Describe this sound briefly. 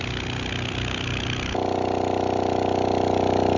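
DD Audio 508e 8-inch subwoofer playing a low bass tone at long cone excursion, heard as a loud, buzzy drone.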